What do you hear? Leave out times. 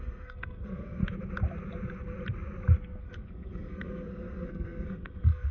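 Stream water heard underwater: a steady low rush of flowing water with scattered sharp clicks and ticks and a few louder knocks. A faint steady tone runs beneath it.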